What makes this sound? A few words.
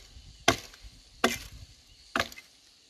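chopping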